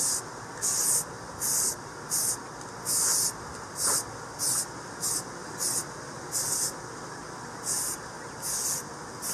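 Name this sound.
spray can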